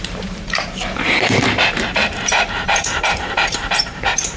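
A small dog panting in quick, short breaths, starting about a second in.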